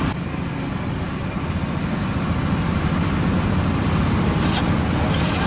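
Steady low outdoor background rumble, with a few short sharp clicks near the end.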